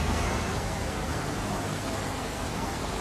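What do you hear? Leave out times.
A stream in flood after heavy rain.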